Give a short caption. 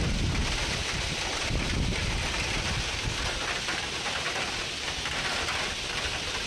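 Rain falling steadily as the monsoon rains begin.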